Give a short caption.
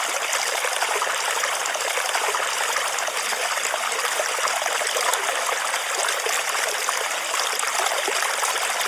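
Steady rain, an even hiss of many fine drops that holds at one level without a break.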